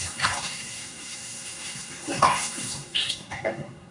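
Kitchen tap running as a blender jar is rinsed in the sink, with a few faint knocks of the jar; the water stops about three seconds in.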